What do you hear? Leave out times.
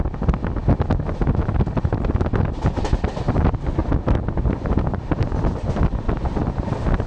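Wind rushing and buffeting over the microphone at the open door of a moving Rajdhani Express coach, over the steady rumble of its wheels running on the rails.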